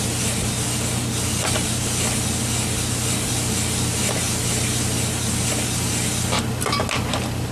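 Hands working a stamping platform: a low steady hiss and hum while a rubber stamp is pressed onto paper, then several sharp clicks and taps near the end, the two loudest close together, as the clear acrylic plate is handled and lifted off.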